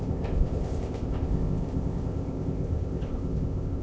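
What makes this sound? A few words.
bus engine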